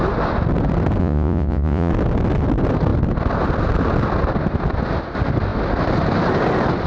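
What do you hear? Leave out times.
Airflow buffeting the camera microphone of a tandem paraglider in flight: a loud, steady, fluttering rush, with a few brief dips.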